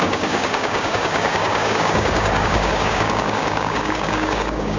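Bell UH-1D 'Huey' helicopter hovering just above the pad, its two-blade main rotor giving a steady, rhythmic chop over the turbine; a deep low rumble joins about two seconds in.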